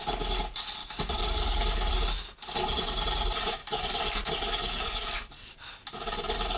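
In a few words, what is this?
file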